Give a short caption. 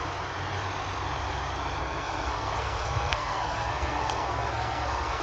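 Road traffic: a motor vehicle passes.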